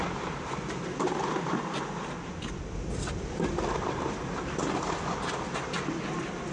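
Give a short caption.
Tennis racket strikes on the ball during rallies.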